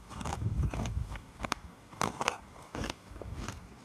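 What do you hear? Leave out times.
Dry, fully roasted nkumt chunks crunched and chewed right at a clip-on microphone.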